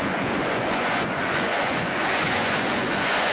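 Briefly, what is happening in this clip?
Jet aircraft flying overhead, a large jet with two fighter jets in formation, making a loud steady rushing jet noise.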